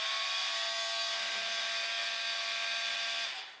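Handheld oscillating saw (oscillating multi-tool) running with no load, a steady buzz. Near the end it cuts out and winds down.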